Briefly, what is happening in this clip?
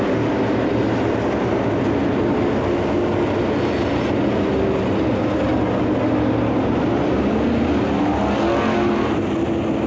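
A field of USRA B-Modified dirt-track race cars with V8 engines running at speed around the oval, several engine notes overlapping in a steady din.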